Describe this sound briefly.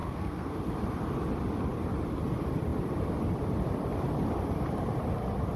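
Heavy surf from a storm-roughened sea breaking and washing up a sandy beach, with strong wind buffeting the microphone as a steady low rumble.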